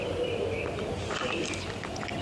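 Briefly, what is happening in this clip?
A cat chewing dry kibble, with many small crisp crunches all through.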